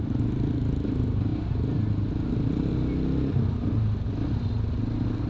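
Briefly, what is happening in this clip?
Yamaha WR155R's single-cylinder engine running at low speed in slow, jammed traffic, its note shifting slightly as the rider eases the throttle on and off.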